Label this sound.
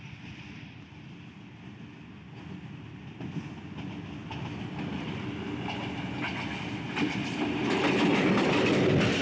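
train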